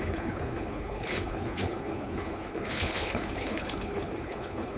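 A few faint, short clicks and clinks of small parts being handled, over a low steady background.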